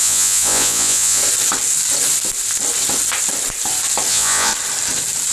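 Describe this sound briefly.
Chopped chillies, shallots and garlic sizzling in hot oil in a metal wok, stirred with a wooden spatula that now and then knocks and scrapes against the pan.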